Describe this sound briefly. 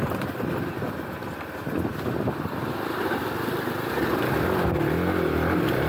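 Hero Xpulse 200 4V's single-cylinder engine running at low trail-riding revs, the pitch rising and falling with the throttle.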